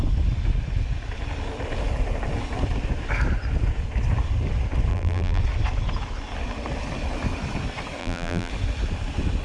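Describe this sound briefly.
Wind buffeting the camera on a mountain bike running fast downhill, a deep rumble under many short knocks and rattles from the bike and tyres on the rough dirt trail.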